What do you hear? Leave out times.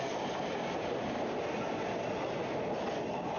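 Container freight train's flat wagons rolling past close by, a loud, steady noise of wheels running on the rails.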